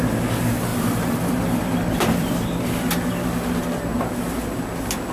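Steady low hum of a cable-car gondola riding along its haul rope, heard from inside the cabin, with three short sharp clicks spread through it.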